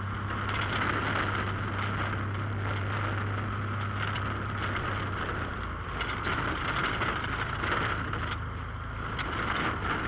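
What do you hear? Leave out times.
Air-cooled Volkswagen flat-four engine of an off-road buggy running under load on a rough dirt trail.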